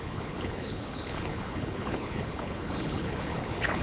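Rainforest ambience: an insect's steady high-pitched buzz held on one note over a soft, even hiss, with a few faint short sounds near the end.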